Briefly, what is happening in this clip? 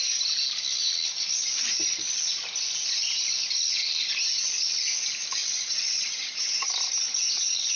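Insects chirring steadily in a high-pitched band.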